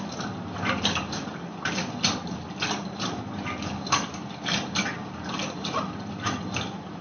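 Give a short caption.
Water sloshing and splashing softly in a steel pot as hands gently swirl and rub raw cut potato sticks, washing the starch out of them.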